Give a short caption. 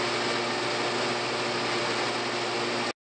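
Table saw running with a steady hum.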